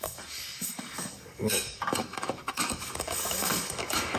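Scattered sharp clicks and light knocks, about eight over four and a half seconds, as hands and a Phillips screwdriver handle the mobility scooter's metal seat frame.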